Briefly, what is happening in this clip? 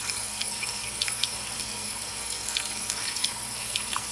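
Kitchen faucet running a steady stream of water into a cheesecloth-lined colander in the sink, rinsing cottage cheese curds, with scattered small splashes and ticks as fingers work the curds apart under the stream.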